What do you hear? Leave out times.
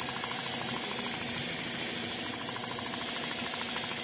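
A CNC pattern sewing machine running, heard as a loud, steady high-pitched hiss with no clear stitch rhythm.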